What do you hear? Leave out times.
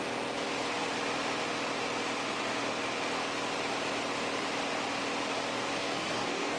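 Light propeller plane's engine and propeller in flight, heard inside the cabin: a steady drone with a strong hiss over it that does not change.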